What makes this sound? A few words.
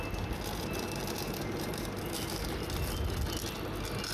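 grains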